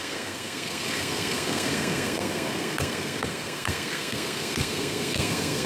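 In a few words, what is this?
coconut husk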